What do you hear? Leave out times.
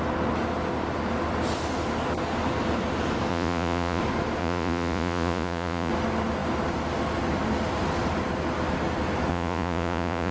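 Diesel locomotive hauling a passenger train into the station, its engine running with a steady drone over the rumble of the cars on the rails.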